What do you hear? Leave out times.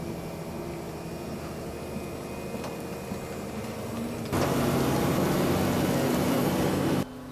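Volvo EC300EL tracked excavator's diesel engine running with a steady hum.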